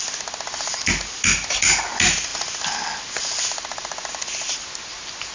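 Toy mallet knocking on a wooden peg-pounding toy, four sharp knocks within about a second, with a faint fast ticking underneath.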